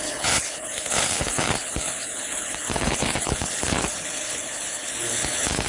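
Small 12-volt Tesla coil running with a steady hum while its sparks jump from a pin on the spherical top load to a hand, crackling in about four bursts.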